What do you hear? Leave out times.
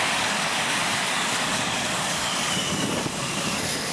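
F/A-18 fighter jet engines running on a carrier flight deck: a continuous loud roar with a high steady whine.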